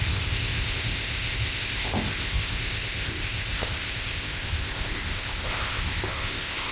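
Beef slider patties sizzling on a hot griddle: a steady hiss over a low, even rumble.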